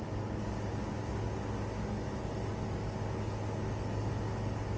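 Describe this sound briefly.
Light aircraft's piston engine and propeller droning steadily in flight, heard from inside the cockpit.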